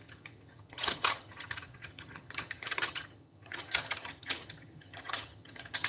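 Plastic snack bag crinkling and crackling in several short bursts as it is handled and pressed under a handheld bag sealer.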